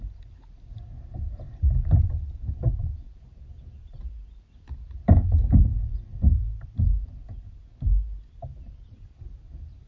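Irregular thumps and knocks against a plastic fishing kayak's hull as an arrow-shot common carp is hauled in alongside, loudest about five and a half seconds in.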